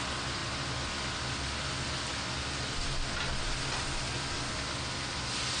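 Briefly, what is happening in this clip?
Stir-frying in a wok over a high gas flame: steady sizzling over the burner's hum.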